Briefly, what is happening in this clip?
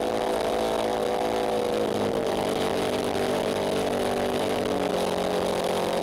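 A 30-cubic-inch Bourke engine, a two-stroke opposed twin, running loudly on a test stand after starting cleanly.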